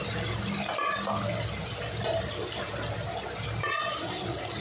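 A spoon stirring minced beef gravy in a thick-bottomed aluminium kadai, knocking against the pan three times over the steady sizzle of the gravy cooking.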